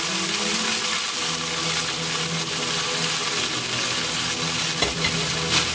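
Chicken leg quarters sizzling steadily as they fry in olive oil in a nonstick skillet. Two short clicks come near the end.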